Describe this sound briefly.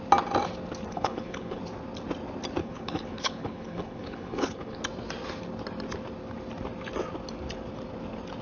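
Mealtime eating sounds: metal spoons and chopsticks clinking and scraping against stainless-steel bowls and dishes, with chewing.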